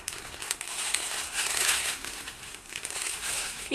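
Soft rustling and crinkling of a saree's fabric as it is unfolded and shaken out, coming and going in small bursts with a few faint ticks.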